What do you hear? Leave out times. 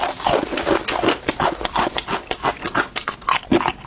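Dried vegetable chips crunching and crackling, close up, as they are bitten and chewed, with crisp bites in quick succession.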